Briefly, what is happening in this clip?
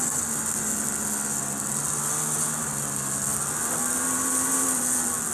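Racing superbike engine, a Yamaha YZF-R1, heard from an onboard camera at fairly steady revs with small rises and falls, under a steady high hiss of wind rushing past.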